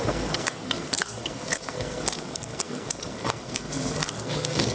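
Biting and chewing raw leafy greens coated in rujak sambal, with many sharp, irregular crunching clicks.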